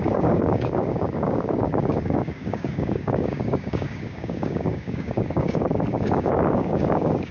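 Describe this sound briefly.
Wind buffeting a handheld camera's microphone on a beach, rising and falling in uneven gusts.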